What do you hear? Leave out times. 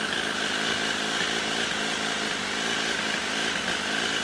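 Miniature flathead six-cylinder gasoline engine running steadily, its speed wavering slightly a few times.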